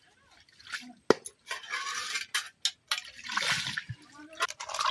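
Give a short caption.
Water sloshing and splashing in a metal cooking pan as it is swirled and rinsed by hand, in a few separate spells.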